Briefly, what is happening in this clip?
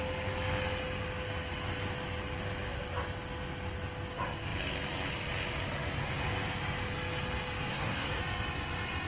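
Walkera Creata 400 electric RC helicopter hovering: a steady motor and rotor whine whose tone shifts up and down as the helicopter moves about.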